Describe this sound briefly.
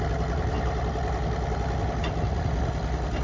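Case 1150 crawler bulldozer's diesel engine running steadily as the machine drives on gravel.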